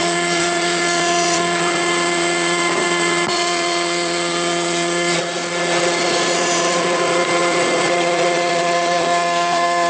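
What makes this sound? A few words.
power tool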